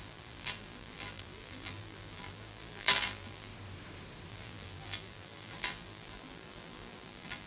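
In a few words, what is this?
sword pommel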